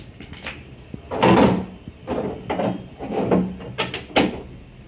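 Metal stand brackets, screws and a screwdriver knocking and clattering against the TV's back panel as they are handled and set in place: a series of short knocks, the loudest about one and a half seconds in.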